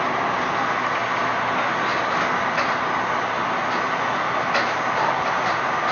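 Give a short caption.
Denver RTD light rail train running along the track, heard from inside the car: a steady running noise with scattered clicks from the wheels.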